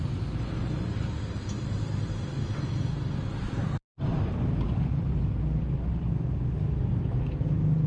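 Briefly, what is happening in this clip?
Steady street noise with a low traffic rumble.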